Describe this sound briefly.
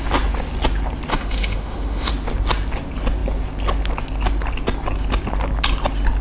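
Close-miked chewing and crunching of bánh khọt, crispy-fried Vietnamese mini pancakes topped with shrimp: a continuous run of small mouth clicks and crunches.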